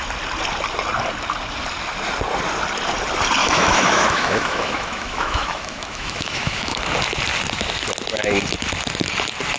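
Water lapping and splashing around a stand-up paddleboard in the rain, with a surge of splashing about three and a half seconds in. In the last few seconds, a run of sharp, irregular close-up ticks and taps.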